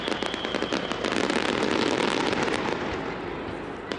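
Aerial fireworks: a whistle sliding slowly down in pitch fades out about a second in, then a dense mass of crackling pops builds to its loudest around the middle and thins out, leaving a few separate pops near the end.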